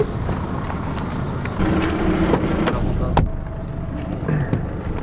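Vehicle towing a boat trailer, rolling slowly over cobblestones: a steady low rumble of tyres and engine with scattered clicks and knocks, and one heavier thump about three and a half seconds in.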